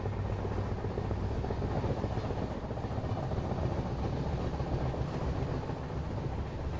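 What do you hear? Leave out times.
Moving express train's LHB coach wheels running on the rails, a loud, steady rumble heard at an open coach door.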